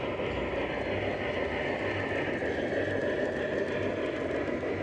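Garden-scale model steam locomotive running on its track: a steady mechanical whir of motor and gearing, its higher tone sliding down a little in the first few seconds, with a faint low pulse about twice a second.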